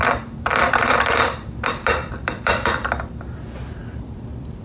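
Quick taps and clicks of fingers dabbing paint onto a small hand-held piece of Ranger Quick Cure Clay, with a stretch of rubbing about a second in. The tapping stops after about three seconds.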